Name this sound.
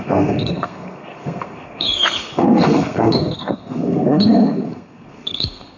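marmot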